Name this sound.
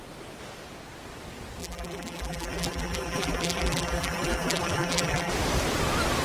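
ocean waves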